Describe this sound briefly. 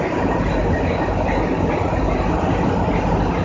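Industrial machinery of a running web-handling line, making a steady drone with a faint regular ticking.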